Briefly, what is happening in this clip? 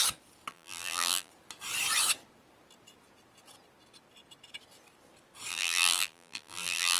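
Hand abrasive strokes on a cleaver.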